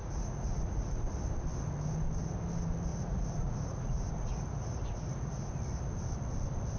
Soundscapes > Nature
Northern Shore of Little Lagoon, Gulf Shores, Alabama 5:45AM. Waves, wind, frogs, crickets, distant traffic